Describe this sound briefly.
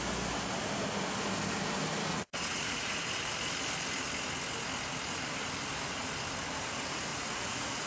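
Street traffic noise.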